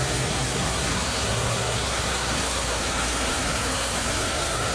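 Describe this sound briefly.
2015 Harley-Davidson Softail Breakout's 103 cubic-inch V-twin, just started and idling steadily through its factory exhaust. The nearly new, 69-mile engine runs like a new one.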